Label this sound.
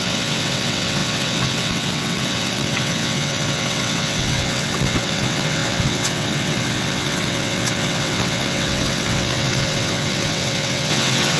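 machine hum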